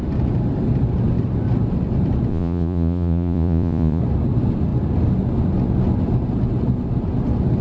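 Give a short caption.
Steady low rumble of an Airbus A350-900 taxiing at low power, heard inside the cabin: its Rolls-Royce Trent XWB engines and the wheels rolling over the taxiway.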